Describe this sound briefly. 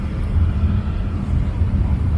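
Steady low rumble and hum of a jet airliner's engines and airflow, heard from inside the passenger cabin during the descent toward landing.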